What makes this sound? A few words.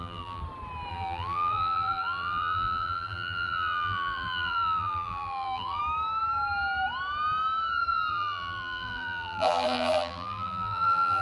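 fire engine siren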